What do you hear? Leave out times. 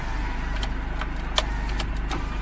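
Car engine idling, a loud steady low rumble.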